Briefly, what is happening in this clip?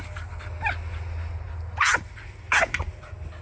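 Australian cattle dog whining and yipping while playing with a ball.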